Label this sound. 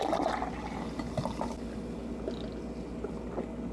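liquid pouring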